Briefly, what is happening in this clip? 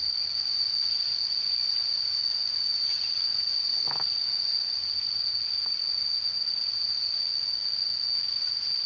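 Steady, high-pitched drone of insects singing.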